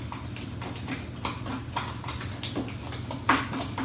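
A spoon stirring an olive-oil and herb seasoning mix in a small glass bowl, clicking and tapping against the glass at irregular intervals, with one louder clink about three and a half seconds in.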